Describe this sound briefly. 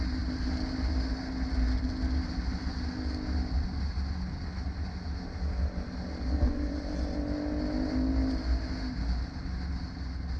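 Dirt bike engine running at trail speed, revs rising and falling as the rider rolls on and off the throttle, with wind buffeting the helmet-mounted microphone.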